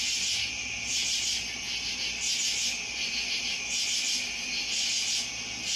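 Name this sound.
turntable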